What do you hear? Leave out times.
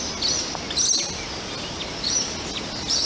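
Small birds chirping.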